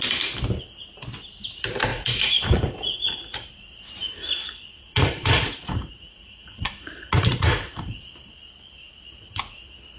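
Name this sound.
torque wrench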